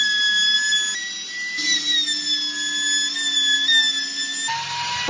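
Hand-held trim router cutting along the edge of a pine frame: a steady high-pitched motor whine that wavers slightly as the bit bites into the wood, dropping to a lower pitch near the end.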